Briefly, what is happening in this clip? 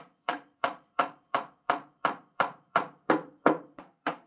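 Hand tool striking the wooden box of a piston bellows under construction, each knock ringing briefly. A few scattered knocks come first.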